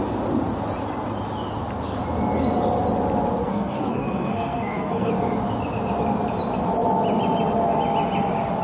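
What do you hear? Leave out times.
Woodland birds singing, with many short chirps and quick falling notes. Under them a low, distant drone slowly falls in pitch and grows louder.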